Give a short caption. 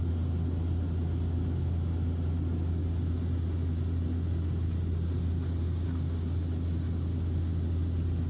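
Inside the cabin of a high-wing turboprop airliner in flight: a loud, steady, deep propeller drone with overtones over the rush of engine and air noise.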